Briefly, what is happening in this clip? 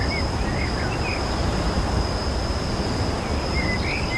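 Outdoor nature ambience: a steady high-pitched insect trill with scattered short chirps, over a hiss that swells and fades several times.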